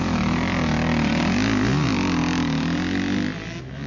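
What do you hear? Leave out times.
Motocross bike engines revving hard and unevenly in deep mud, the pitch climbing and falling with the throttle as the rear wheels spin.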